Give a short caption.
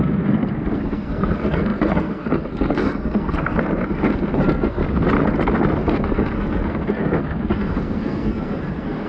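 Cube Stereo Hybrid 160 e-mountain bike riding a rough trail: tyres rolling and crunching over gravel and rocks, with frequent clicks and knocks from the bike rattling, and wind rumbling on the microphone.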